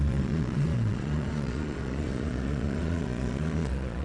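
Minibus engine and road noise heard from inside the cabin while driving, a steady low drone. The engine note rises briefly about a second in.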